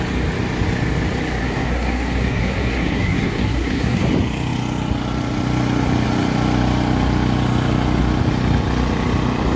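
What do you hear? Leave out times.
Small portable generator engines running steadily.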